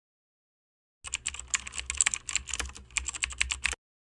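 Computer keyboard typing: a fast, irregular run of key clicks over a low hum, starting about a second in and cutting off suddenly.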